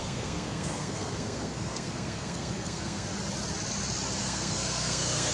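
Steady outdoor background noise: a low rumble with a hiss over it at an even level, and a few faint ticks.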